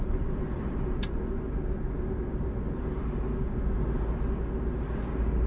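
Steady low rumble of engine and road noise inside a moving car, with a single sharp click about a second in.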